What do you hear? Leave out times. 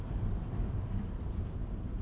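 Wind rumbling on the microphone of a moving bicycle, over the sound of city street traffic.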